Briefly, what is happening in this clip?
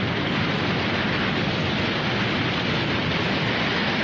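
Steady rushing of falling water, an even, unbroken roar.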